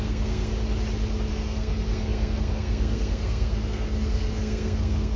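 Motorboat engine running steadily under way, a low drone with a constant hum, with wind and water rushing past.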